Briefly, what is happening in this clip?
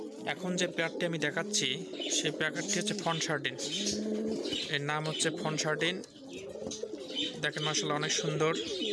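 Satinette pigeons cooing in a loft, many low coos overlapping almost without pause.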